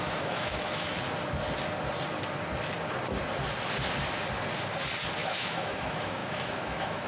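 Baking paper rustling and rubbing in short scrapes as a ground-chicken mixture is pressed and rolled flat on it, with a cluster of louder rustles about five seconds in.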